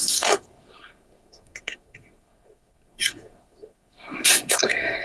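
Cardboard packaging of an iPad Pro box being handled: a rustling scrape for about a second ending in a sharp click, a few faint ticks, then clicks and rustling near the end as hands take hold of the box.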